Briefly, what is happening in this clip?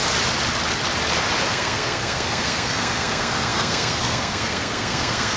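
Motor yacht passing at cruising speed: a steady low engine drone under a constant wash of wind and choppy water.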